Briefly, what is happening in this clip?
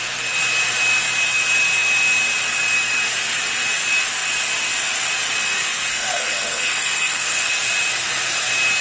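LG A9 cordless stick vacuum running steadily, a rushing airflow with a constant high-pitched motor whine, as it is drawn across a tile floor.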